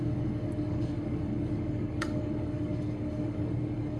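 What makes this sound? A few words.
kitchen hum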